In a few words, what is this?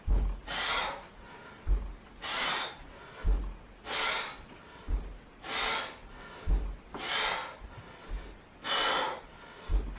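breathing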